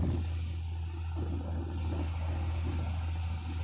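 Small fishing boat's engine running with a steady low drone, over the rush of churning water in its wake.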